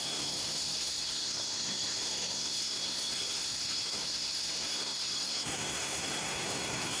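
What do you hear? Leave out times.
Woodmaster WM-500X automatic high-speed cross-cut saw running as it cuts wooden strips: a steady hiss with a high whine.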